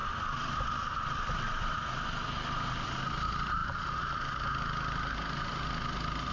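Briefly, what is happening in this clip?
14 hp rental kart engine running under racing load, its pitch shifting up and down with the throttle.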